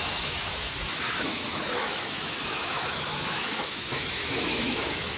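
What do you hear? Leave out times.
High-pressure water jet from a self-service car wash spray wand hissing steadily as it rinses a car's body and wheels.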